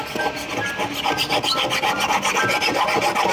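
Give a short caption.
Hand file rasping back and forth on the black steel wire of a handmade fishing hook in quick, continuous strokes.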